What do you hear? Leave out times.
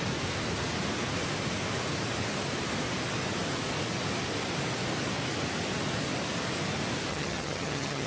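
Steady, even rushing noise that neither swells nor breaks.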